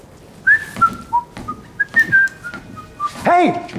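A person whistling a short tune of quick, separate notes that step down in pitch and then climb and fall again. A brief voiced sound follows near the end.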